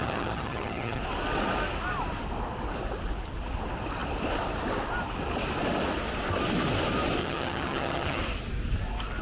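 Small Baltic Sea waves breaking and washing up the sandy shore, swelling louder for a couple of seconds about two-thirds of the way through, with wind on the microphone and distant voices of beachgoers.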